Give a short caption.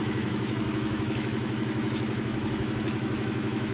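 A motor running steadily: an even, low buzzing drone at constant pitch.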